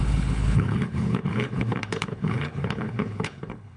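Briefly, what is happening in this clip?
BMW M850i's twin-turbo V8 running at the quad exhaust tips.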